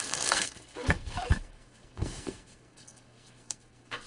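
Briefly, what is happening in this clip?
Clear plastic shrink-wrap crinkling and tearing as it is pulled off a cardboard box, in a couple of noisy bursts. A few light knocks and handling sounds follow.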